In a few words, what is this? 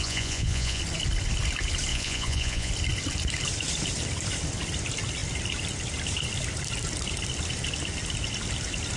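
stream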